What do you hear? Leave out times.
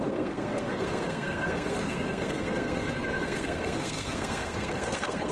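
Freight train of tank cars and boxcars rolling past close by: a loud, steady rumble and clatter of steel wheels on the rails, with thin, steady high-pitched tones running through it.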